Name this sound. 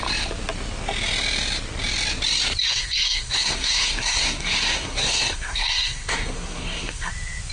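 bird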